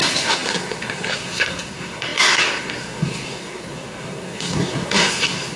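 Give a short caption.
Handling of a metal Blu-ray steelbook and its discs.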